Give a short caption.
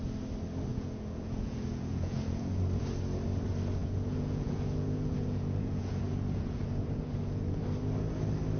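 Sea-Doo Spark personal watercraft's three-cylinder Rotax engine and jet pump running steadily at cruising speed.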